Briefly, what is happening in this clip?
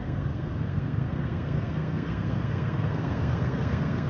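Street traffic.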